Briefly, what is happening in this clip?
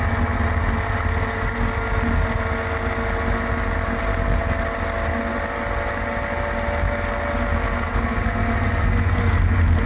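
Classic racing sidecar outfit's engine running hard at speed, heard onboard with heavy wind rumble on the microphone.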